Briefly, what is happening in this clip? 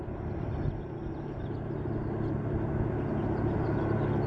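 Medical transport helicopter running with its rotors turning on the pad before takeoff: a steady low drone that grows gradually louder as it powers up.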